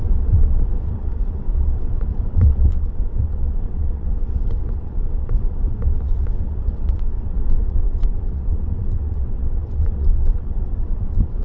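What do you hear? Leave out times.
Steady low rumble of a car driving on a wet road, heard from inside the cabin, with scattered faint light taps of rain on the glass.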